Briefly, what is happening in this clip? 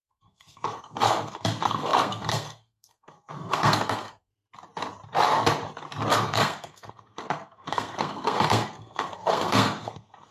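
Giant plastic Rubik's cube being turned by hand: bursts of plastic clacking and rattling as the layers rotate, with short pauses between turns.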